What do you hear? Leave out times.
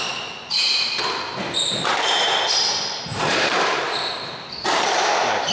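Squash rally.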